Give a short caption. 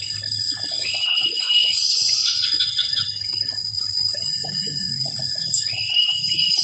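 Wild birds calling over a steady high-pitched insect drone.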